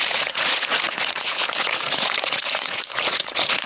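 Shiny plastic blind bag crinkling steadily as fingers squeeze and knead it to feel the rubber toy figure inside, a dense run of close-up crackles.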